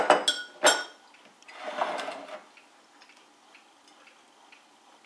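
Metal spoon clinking against ceramic dishes, four quick ringing clinks in the first second, then a short rough noise about two seconds in and a few faint taps.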